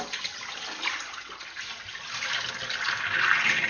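Brine being poured off a stainless-steel bowl of pheasant pieces into a steel kitchen sink, water splashing and running down the drain, growing louder about three seconds in.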